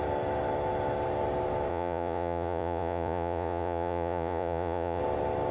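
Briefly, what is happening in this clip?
Ormamacchine Duplex 40/13 thermoforming press running with a sheet drawn down over a form: a steady machine hum with several held tones over a low rumble.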